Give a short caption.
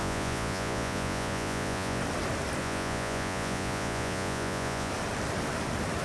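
Steady rain falling, an even, unbroken hiss with no thunderclap.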